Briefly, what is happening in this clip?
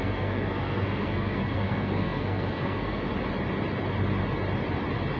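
Motorcycle engine running steadily under way, with road noise.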